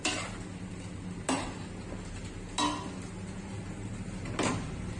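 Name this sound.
spoon and pot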